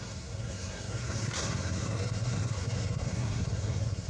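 Steady low drone of a small engine running, with one sharp click about one and a half seconds in.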